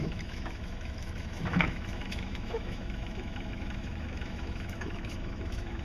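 Boat engine running steadily, a low rumble, with faint scattered clicks and one sharp knock about two seconds in.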